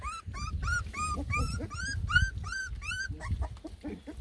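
Beagle puppy whining over and over, short high cries that rise and fall, about three a second, growing fainter and shorter near the end: an upset, fussing puppy. Underneath, a low rustling and bumping of puppies moving in wood-shaving bedding.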